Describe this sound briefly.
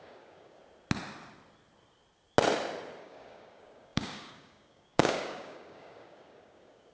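Vampire Hunter 8-shot consumer firework cake firing its shots.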